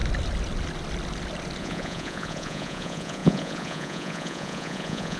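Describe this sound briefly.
A small mountain stream running steadily.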